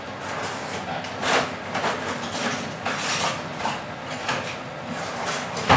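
Kitchen utensils and containers being handled: a series of short scrapes and rustles, then a sharp knock about five and a half seconds in.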